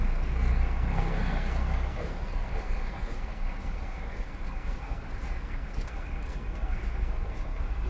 Tartu, Estonia - Soundwalk from Purde street to restaurant Aparaat
DPA 4061 microphones attached to the backbag, recorded while walking. Starts from room, going outsides, on streets and entering restaurant, joining others around table.